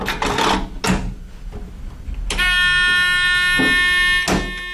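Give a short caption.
Cassette tapes handled and loaded into a twin-deck interview tape recorder: a run of plastic clicks and clatters as the tapes go in and the decks are shut.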